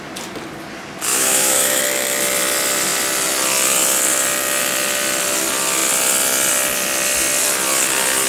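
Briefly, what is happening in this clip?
Electric dog grooming clippers buzzing steadily as they shave down the fur on the top of a Brittany spaniel's head.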